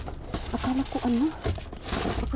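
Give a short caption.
Goods in a dumpster being rummaged through by hand: cardboard boxes and plastic packaging rustling, sliding and knocking together in a continual run of short clatters, with a voice talking at times.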